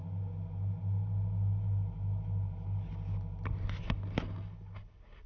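Steady low engine hum aboard a fishing boat, with three sharp knocks about four seconds in. The hum cuts off shortly after.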